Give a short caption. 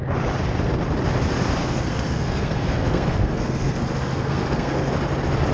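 Motorcycle engine running under way, heard from the bike itself with wind rushing over the microphone; the engine note rises several times as the rider accelerates.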